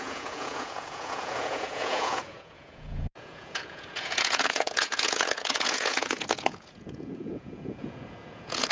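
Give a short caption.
A car tyre rolling slowly over plastic toys on asphalt and crushing them: repeated bouts of crackling and crunching plastic with sharp cracks and snaps, separated by short pauses.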